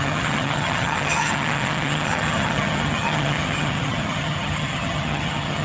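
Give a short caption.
Heavy diesel trucks pulling uphill under load, engines running with passing traffic.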